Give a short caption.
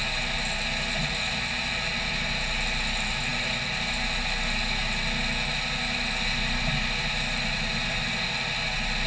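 CNC milling machine running an adaptive clearing toolpath.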